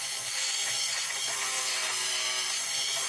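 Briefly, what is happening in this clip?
Small hand-held rotary power tool running steadily, cutting a hole into the model locomotive's chassis where the maker left none; its whine sags and recovers several times as the bit bites.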